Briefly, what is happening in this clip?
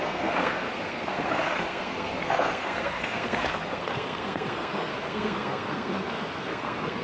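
Shallow rocky stream running steadily, with scattered short splashes and sloshes of water from someone wading and reaching into it by hand.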